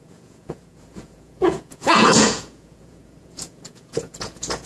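Husky puppy makes one short, loud, breathy dog sound about two seconds in, just after a smaller one, while digging in its bed. Light scratchy clicks follow near the end as it moves about.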